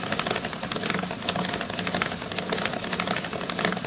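Clear plastic spirograph gear turning inside its toothed ring, driven round by a pen, its teeth making rapid, irregular light clicking.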